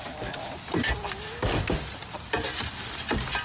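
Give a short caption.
Long-handled metal tool scraping and raking old bedding and hay out of a wooden chicken coop, with irregular scrapes and knocks of metal on wood.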